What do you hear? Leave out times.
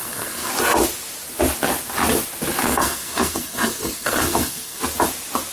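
Hairbrush strokes through a styling doll head's long hair, brushing out knots.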